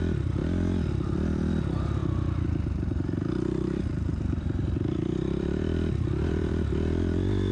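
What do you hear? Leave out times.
2006 Honda CRF250R's four-stroke single-cylinder engine heard from on board, ridden at low speed through warm-up turns, the throttle opened and eased so the revs waver.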